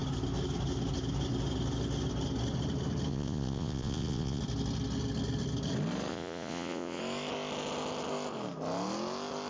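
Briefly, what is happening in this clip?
Muscle-car V8 engines running and revving.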